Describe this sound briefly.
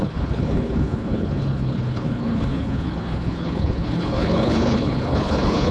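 Motorcycle engine running at road speed with wind rushing over the microphone. The engine note rises and falls a few times with the throttle.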